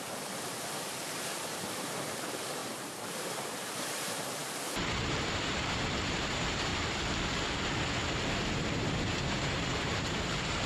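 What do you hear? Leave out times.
Heavy rain pouring down in a thunderstorm, a steady hiss.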